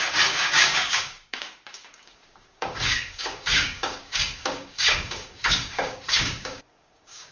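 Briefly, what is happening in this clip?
Hand woodworking on wooden kayak frame parts: runs of quick saw strokes cutting wood, with short pauses between them and longer stretches of steady cutting and rubbing.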